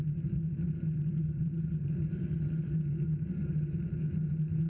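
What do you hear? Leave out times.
Steady travel noise from a camera moving along a road: a constant low drone with wind and road rumble that does not change in pitch or loudness.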